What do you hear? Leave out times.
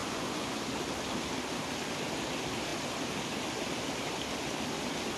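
Mountain creek water flowing steadily over rocks.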